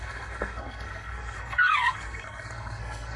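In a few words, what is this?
animal call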